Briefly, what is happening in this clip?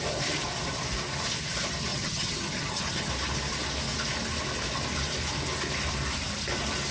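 Water flowing steadily along a stone-lined irrigation ditch, an even rushing hiss.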